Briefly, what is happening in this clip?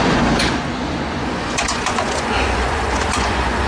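Buttons on a BT payphone's metal keypad being pressed one by one, a scatter of sharp clicks with short pauses between them.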